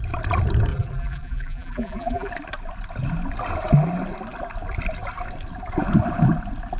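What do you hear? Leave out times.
Water sloshing and gurgling around an underwater action camera, muffled.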